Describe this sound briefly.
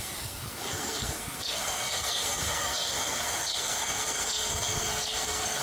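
Radio-controlled crawler loader driving over sand.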